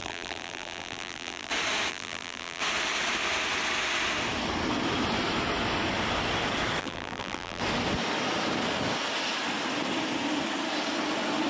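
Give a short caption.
Boeing 777 freighter's jet engines on landing.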